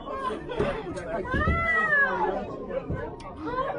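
Excited chatter of several people's voices, with one long, high exclamation that rises and falls in pitch about halfway through.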